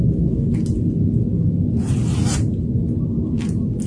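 Short scratchy rustles of ribbon and plastic lei netting being handled and tied, the longest about two seconds in, over a steady low hum.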